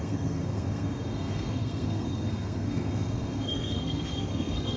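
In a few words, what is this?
rumble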